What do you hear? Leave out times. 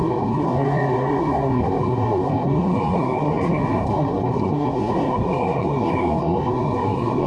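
Loaded freight hopper wagons rolling past in a steady rumble of steel wheels on rail, with faint high squeals coming and going.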